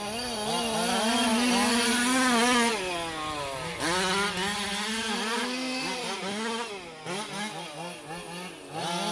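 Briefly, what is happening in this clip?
Small two-stroke petrol engines of large-scale HPI Baja RC cars lapping together, more than one engine heard at once.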